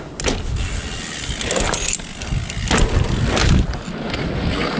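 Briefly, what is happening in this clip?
Mountain bike rolling on pavement: irregular mechanical clicking and ticking from the drivetrain and hub, with creaks from the bike, which is creaky at the moment.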